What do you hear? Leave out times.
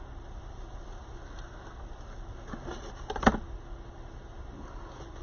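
Handling noise from a deco mesh wreath and its craft supplies being worked on a table, over a steady low hum.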